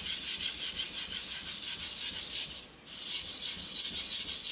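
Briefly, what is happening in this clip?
A steel kitchen knife blade is rubbed back and forth in rapid, even strokes on a wet whetstone.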